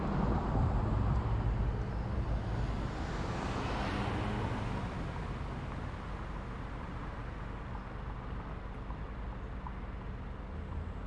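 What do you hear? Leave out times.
Car driving on city streets: a steady low rumble of road and tyre noise with wind buffeting the microphone.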